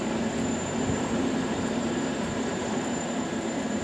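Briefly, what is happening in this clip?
Chairlift running: a steady mechanical hum with several held tones and a faint high whine from the station machinery and the cable running over the roller sheaves, with a few knocks as chairs pass through.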